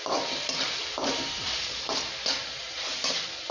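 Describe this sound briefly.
Slotted spatula stirring and scraping a masala frying in a metal kadai.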